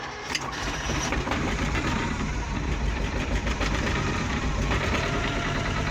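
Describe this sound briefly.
Vladimirets T-25 tractor's two-cylinder air-cooled diesel cold-started on a weak battery.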